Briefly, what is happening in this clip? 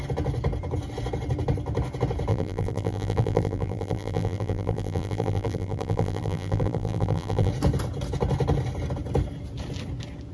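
A hamster running on a plastic exercise wheel: a fast, steady pattering of feet with the wheel's rumble.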